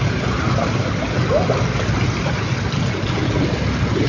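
Swimming-pool water trickling and lapping steadily at a low level.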